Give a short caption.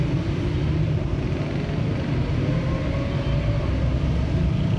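City street traffic: cars and other motor vehicles running past in a steady rumble.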